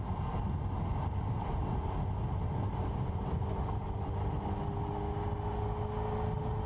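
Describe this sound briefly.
Motorcycle engine pulling up through the revs as the bike accelerates.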